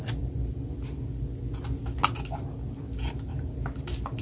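Light, scattered clicks and taps as a tiny 1/64-scale model air compressor is handled and set in place on a model garage diorama, over a low steady hum.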